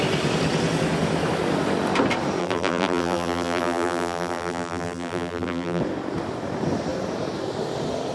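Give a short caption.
Engines running steadily.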